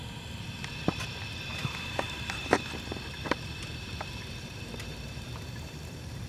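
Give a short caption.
Scattered light ticks and small pops over a low steady background, from a hot-soaked carbureted engine standing switched off while its gasoline boils in the carburetor float bowl: vapor lock from volatile fuel.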